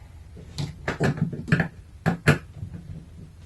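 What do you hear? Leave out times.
Screwdriver working a screw held with thread locker out of a clock radio's plastic housing.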